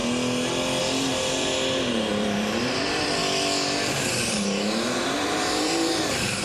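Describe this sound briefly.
Super stock pulling tractor's engine at full throttle under load, dragging the sled.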